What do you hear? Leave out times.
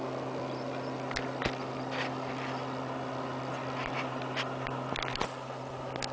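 Scattered sharp clicks and knocks from a spinning reel and rod being worked and feet shifting on a boat deck while a hooked bass is fought, over a steady low hum.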